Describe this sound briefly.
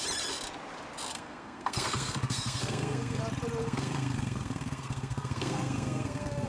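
Honda Super Cub with a 75cc bored-up four-stroke single and Takegawa exhaust being kick-started.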